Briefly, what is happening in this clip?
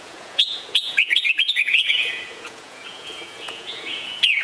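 Red-whiskered bulbuls calling.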